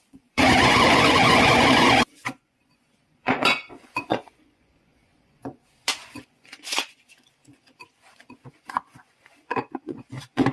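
A loud steady rushing noise for about a second and a half near the start, then a scatter of clinks and knocks as a glass food-chopper bowl and its lid are handled and the lid is fitted on.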